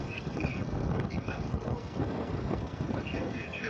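Steady low rumble of a vehicle driving on a city street, heard from inside the vehicle, with a radio talk-show voice faintly under it.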